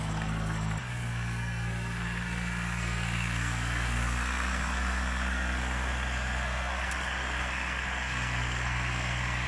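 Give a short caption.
Takeuchi TB235 compact excavator's diesel engine running.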